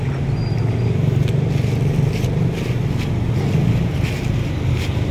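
A thin plastic bag crackles and scrapes in short bursts as it is handled and grabbed off wet concrete. A steady low rumble runs underneath and is the loudest sound.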